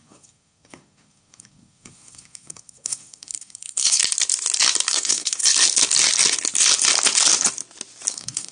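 A foil pack of Skybox Metal Universe hockey cards being torn open by hand: a soft rustle about one and a half seconds in, then loud, dense crinkling and tearing of the foil wrapper from about three and a half seconds in, stopping about a second before the end.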